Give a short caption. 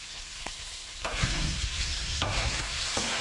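Pork chops and rice frying on a Blackstone flat-top griddle, with a continuous sizzle.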